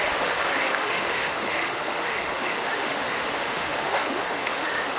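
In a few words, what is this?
ocean waves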